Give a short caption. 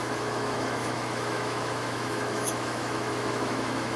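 Metal lathe after parting off a brass gear blank.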